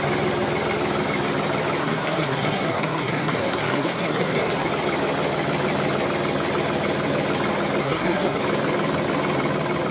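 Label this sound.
tractor engine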